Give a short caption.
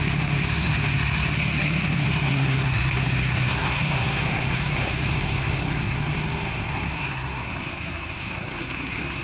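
New Holland 4710 Excel tractor's three-cylinder diesel engine running steadily under load as it pulls a rotavator through flooded mud.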